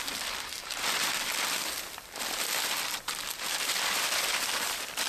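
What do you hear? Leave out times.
Potting soil being shaken out of plastic bags and scattered thinly over a garden bed.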